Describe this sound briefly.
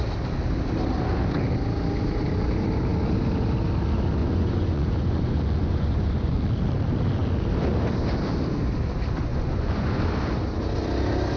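Go-kart engine running hard, heard from on board the Sodi kart, over a heavy rushing noise. The engine pitch rises and falls several times as the kart accelerates down straights and slows for corners.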